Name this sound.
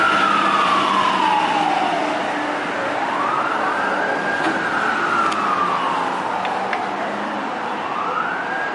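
siren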